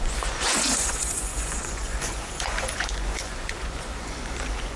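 A short splash of water about a second in as a tiger trout is released by hand into the lake, its hiss trailing off quickly, followed by a few faint clicks.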